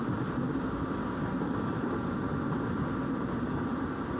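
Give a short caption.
Korail 1000 series 'new rheostat' electric multiple unit running at speed, heard from inside the passenger car. There is a steady rumble of the wheels on the rails with a steady hum, and a few faint clicks.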